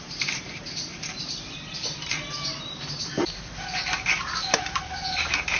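A koi (climbing perch) being cut and scraped against the blade of a boti, a floor-mounted curved cutting blade, making a run of short, irregular rasping scrapes.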